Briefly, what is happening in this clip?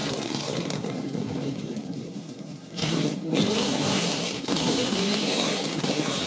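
Extremely loud straight-piped 7.5-litre Ford V8 of a 1990 F350, with no mufflers or catalytic converters, idling.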